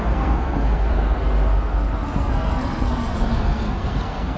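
City road traffic: a steady rumble of vehicles on a street, with a faint high whine for about two seconds mid-way.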